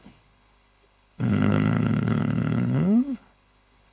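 A man's drawn-out, wordless low "uhhh" of about two seconds, starting about one and a half seconds in, held on one pitch and then rising sharply just before it stops.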